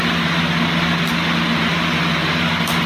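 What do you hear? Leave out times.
Steady low hum with an even hiss, broken by a few faint clicks.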